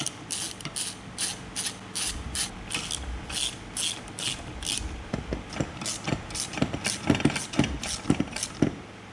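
Hand socket ratchet clicking in quick back-and-forth strokes, about three a second, running bolts back into an outboard motor's lower-unit housing.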